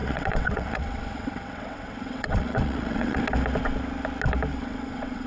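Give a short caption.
Dual-sport motorcycle engine running at low speed on a rocky dirt trail, with frequent sharp clacks and rattles as the bike and its luggage jolt over the stones.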